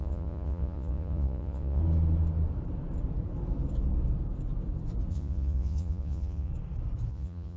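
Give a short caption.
Car cabin road noise at highway speed, picked up by a dash cam.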